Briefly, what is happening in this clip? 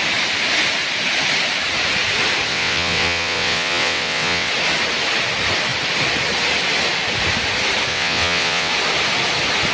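Waterfall rushing steadily as it cascades down a sloping rock face into a pool.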